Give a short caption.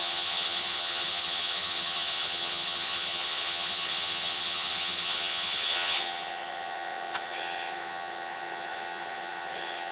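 Waterjet cutting machine's high-pressure jet hissing loudly as it cuts through square steel tube.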